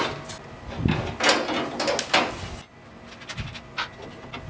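A long metal rail being handled and set against a wooden table frame: a series of knocks and short scrapes.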